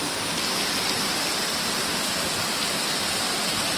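Waterfall: a thin curtain of water dropping off a rock overhang and splashing onto the rocks and pool below, a steady, even hiss.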